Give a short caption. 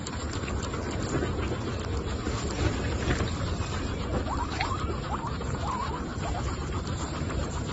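Several guinea pigs chewing and nibbling fresh grass: a dense, continuous patter of small crunching bites and rustling blades.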